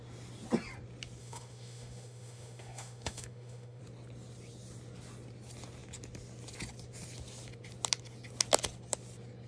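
Apple AirTags and their paper-card packaging tray being handled: small scrapes and scattered sharp clicks, with a cluster of louder clicks about eight seconds in, over a steady low hum.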